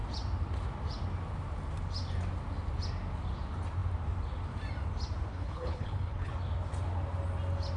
Palace Pier Ct, Etobicoke, ON, Canada - Seagulls and Bikes Underneath Humber Bridge
Recorded in the daytime under the bridge aiming at the water, mostly sounds of birds and wildlife along with the nearby highway. A few bikes, boats, and sea-doos passing by.
Recorded on a Zoom H2N